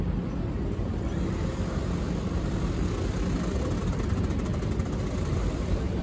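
Steady low rumble of the Salvia Maru ferry's engines and machinery, heard from on deck while the ship lies at the quay.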